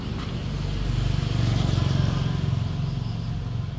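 A motor vehicle going past: a low engine rumble that swells to its loudest about two seconds in, then fades away.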